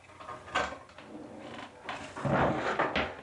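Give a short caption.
Handling noise of stiff electrical wires being twisted together by hand at a wall junction box, with clicks, taps and scrapes against the light fixture's mounting bracket.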